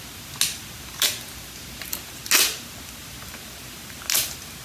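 A small plastic jelly cup and its peel-off lid crackling and clicking as they are handled, four short faint crackles with the loudest about two and a half seconds in.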